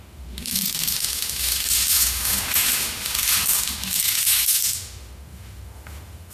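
A chain of dominoes toppling on a tile floor: a rapid, dense clatter of small blocks knocking into each other, starting about half a second in and dying away about five seconds in.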